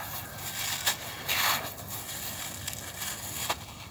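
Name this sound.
sand crumbling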